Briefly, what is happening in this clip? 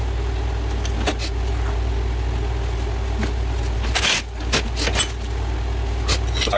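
Scattered metallic clinks and clanks of tools and suspension parts while an ATV's front A-arm and hub are being fitted.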